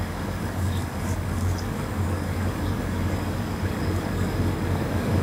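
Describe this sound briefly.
Distant Pacific National 81 class diesel locomotives approaching.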